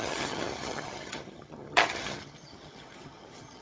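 Skateboard wheels rolling on pavement, a steady rumble that slowly fades, with one sharp board clack about two seconds in.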